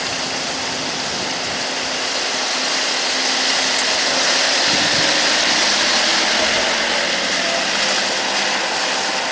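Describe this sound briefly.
Off-road 4x4s driving through a shallow creek.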